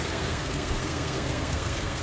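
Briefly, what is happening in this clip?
Steady heavy rain falling, with a low rumble of thunder rolling through the first part and dying away.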